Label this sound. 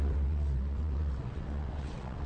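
vehicle engine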